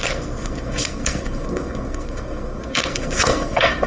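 A deck of tarot cards being shuffled and handled by hand: scattered crisp flicks and snaps of card stock, with a closer run of snaps about three seconds in.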